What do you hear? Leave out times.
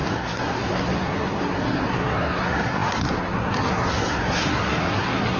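Ocean surf breaking on the shore, a steady rushing noise.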